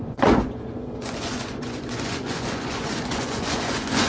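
A single sharp thump about half a second in, then a thin plastic shopping bag rustling and crinkling as hands rummage in it.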